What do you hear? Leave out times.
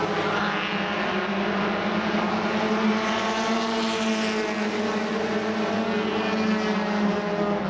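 Several front-wheel-drive four-cylinder race cars lapping a paved oval together. Their engines rise and fall in pitch over and over as they accelerate down the straights and ease off into the turns.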